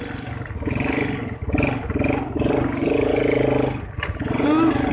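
ATV engine running while the quad is ridden, its level rising and falling with the throttle.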